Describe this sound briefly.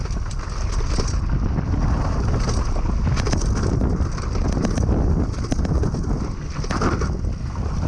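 Mountain bike ridden fast down a bumpy dirt trail: a steady low rumble of wind buffeting the action camera's microphone, with frequent knocks and rattles as the tyres and frame hit bumps.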